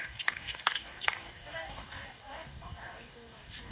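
Horses walking on arena sand: soft, low hoof thuds, with a few sharp clicks in the first second and a half.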